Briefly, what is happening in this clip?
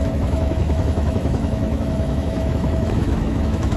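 Helicopter turbine and rotor noise heard from inside the cabin: a steady low rumble with a constant whine on top.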